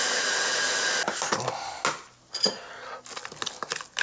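Immersion blender's chopper attachment running with a steady whir as it chops herbs in oil, stopping about a second in. A few plastic knocks and clatters follow as the motor unit and lid are lifted off and set down on the wooden board.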